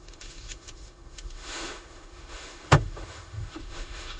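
A few light clicks and a soft rustle, then one sharp, loud knock about three seconds in, followed by a smaller low thud.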